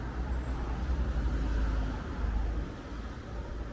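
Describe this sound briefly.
Street traffic: motor vehicles passing on a city road.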